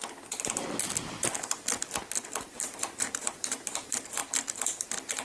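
A steel lock pick working the pin stacks in a Master Lock M5 Magnum padlock's keyway makes a fast, irregular run of small light clicks and scrapes, several a second, as the pins are picked toward setting.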